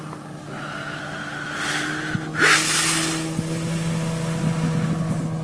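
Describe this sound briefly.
Brushless electric motor and large two-blade propeller of a 74-inch Edge aerobatic model plane droning steadily in flight, its pitch shifting a little.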